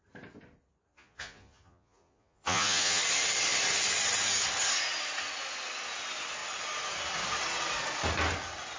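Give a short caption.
Sliding mitre saw cutting an offcut from a length of pine.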